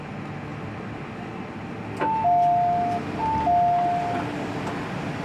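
MTR M-Train passenger-door chime: a click, then a two-note high-low chime sounding twice as the doors open at a station stop. Under it is the steady hum of the stopped train.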